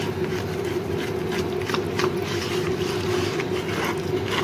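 Hands kneading oily dough in a bowl as oil and ghee are worked into it: faint, soft squishing and rubbing with a few light knocks, over a steady hum.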